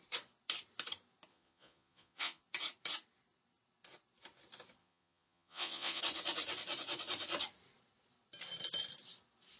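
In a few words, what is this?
metal scraping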